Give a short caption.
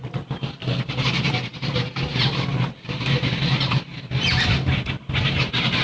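Close-up mouth sounds of a person eating rice and fish by hand: irregular wet chewing and lip smacks, with soft squishing as fingers mix rice on a metal plate, over a steady low hum.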